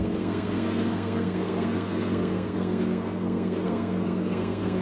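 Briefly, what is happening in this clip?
Electric spiral dough mixer running steadily, its motor humming loud and even while the hook kneads a large batch of sourdough bread dough in the steel bowl.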